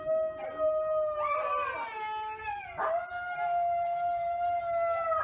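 A husky-type dog howling: two long, steady howls, the first fading out about one and a half seconds in and the second starting about a second later and holding until near the end.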